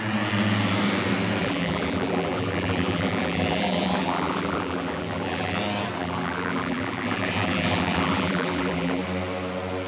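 Several Moto3 racing motorcycles, 250 cc single-cylinder four-strokes, screaming past at high revs. The sound swells and fades about three times as bikes go by, with rising whines as they accelerate.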